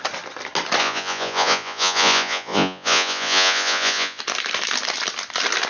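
A foil blind bag crinkling in the hands as it is drawn out of its small cardboard box and handled, in irregular crackles with a few louder bursts.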